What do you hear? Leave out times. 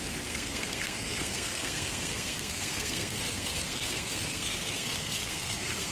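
Rows of small ground-level fountain jets splashing onto stone paving, making a steady hiss of falling water.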